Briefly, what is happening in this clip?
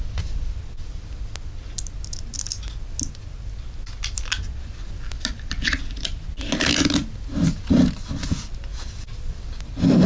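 Small magnet balls clicking and clacking against each other as they snap together into rings and a hexagonal sheet.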